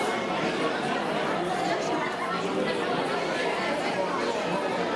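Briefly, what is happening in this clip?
Crowd chatter in a large room: many people talking at once, overlapping voices as they greet one another.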